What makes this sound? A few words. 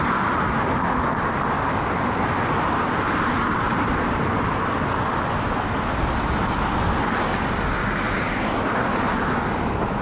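car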